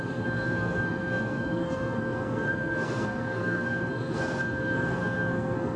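CNC milling machine cutting a metal plate under flood coolant: a steady rush of spray and machining noise with a constant whine held at one pitch. There are short hisses about two and a half and four seconds in.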